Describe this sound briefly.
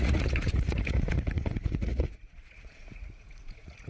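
Water lapping and splashing against a stand-up paddleboard, with scattered knocks and clicks.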